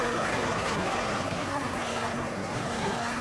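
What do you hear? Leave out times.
Steady outdoor ambience of wind and river water washing on a sand shore, with a faint low steady hum underneath.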